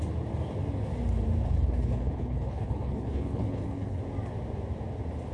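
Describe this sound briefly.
Dennis Enviro500 MMC double-decker bus engine and drivetrain heard from inside the upper deck, with a low rumble.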